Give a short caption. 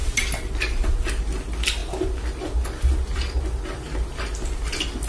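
Close-miked eating sounds: noodles slurped and chewed, with metal chopsticks and a plastic spoon clicking against a glass dish of broth.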